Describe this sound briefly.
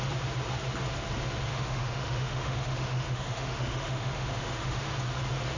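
Twin outboard motors running steadily while trolling: a constant low drone with a faint steady whine, over the rush of wind and wake water.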